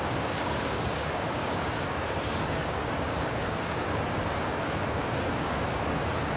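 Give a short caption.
Steady, high-pitched insect chorus, a continuous unbroken trill, over a soft even hiss of forest ambience.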